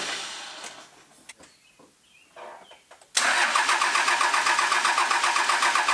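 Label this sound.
diesel engine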